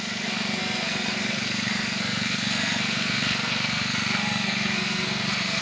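Small engine of an antique-style ride car running steadily with a fast, even putter as the car drives along its track.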